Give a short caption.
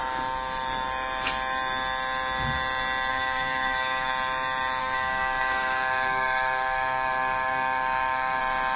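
Small DC motor in a homemade aerosol-can jet ski model running steadily at an even pitch.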